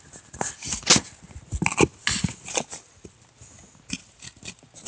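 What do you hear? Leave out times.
Irregular handling noise: knocks, scrapes and rustles as the camera is picked up and moved about in a canoe, bumping against the hull and gear.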